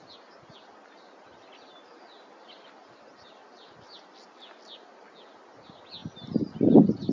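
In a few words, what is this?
redstart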